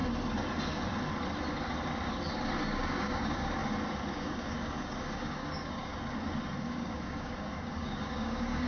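Articulated delivery lorry's diesel engine running steadily at low revs as the truck pulls slowly across the goods yard.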